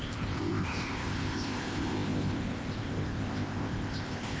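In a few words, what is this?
engine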